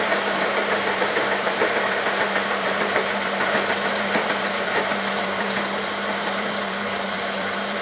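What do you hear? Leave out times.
Bosch Logixx WAS32461GB washing machine on a spin burst: the drum motor hums steadily while water swishes round the drum, held back by the waterlogged pillows in a water lock.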